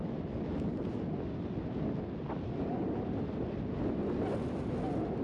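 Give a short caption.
Loud, steady wind noise from air rushing over the microphone of a phone riding on a slope-soaring combat glider in flight, with no motor in it.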